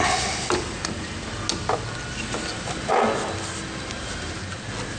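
A few light plastic clicks and knocks, then one louder knock about three seconds in: a go-kart CDI module being worked into its tight-fitting plastic holder.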